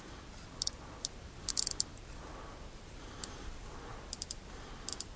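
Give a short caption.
Fishing reel ratcheting: several short bursts of rapid clicking, with lighter single ticks in between.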